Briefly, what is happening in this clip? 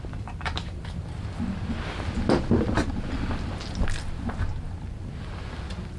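Cooking handling at a small wood stove: clicks and knocks of an aluminium pan and a plastic squeeze bottle as oil goes into the pan, with a few brief hissy stretches.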